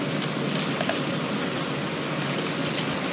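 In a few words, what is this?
plastic jar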